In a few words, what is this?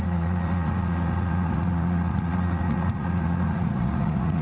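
jet ski engine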